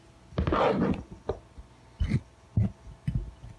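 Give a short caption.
Wooden tool handle tapping and clicking against a glass jar while pressing window-screen mesh down onto pebbles.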